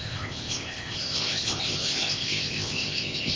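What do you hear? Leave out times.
Many caged songbirds chirping and singing at once, a dense mix of short, high, overlapping calls and trills.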